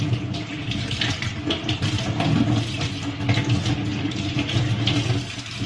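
Kitchen tap running steadily, the stream splashing over raw snake meat as it is rinsed by hand in the sink.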